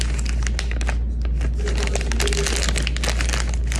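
Clear plastic bag of cardboard game tokens crinkling as it is handled, with many irregular crackles, densest about halfway through.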